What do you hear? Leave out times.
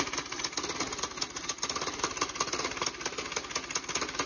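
Small single-cylinder go-kart engine running with its exhaust blown through a real brass trumpet: a loud, rapid, uneven pulsing, loud enough to overload the microphone. The trumpet's narrow mouthpiece bore restricts the exhaust, so the engine struggles to breathe.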